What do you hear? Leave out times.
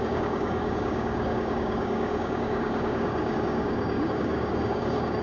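Light single-engine propeller plane's engine running at low taxi power, a steady drone heard from inside the cockpit.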